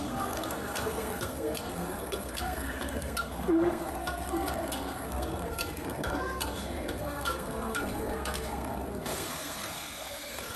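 A metal ladle scraping and clicking against a steel wok as chopped aromatics sizzle in hot oil. About eight and a half seconds in, the clicks stop and a steady, stronger hiss takes over as raw goose pieces go into the wok.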